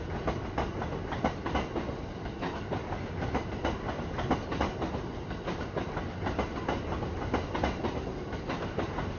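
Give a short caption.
Cassiopeia sleeper train's E26 series passenger cars rolling past: a steady rumble with a fast, continuous clickety-clack of wheels over the rail joints.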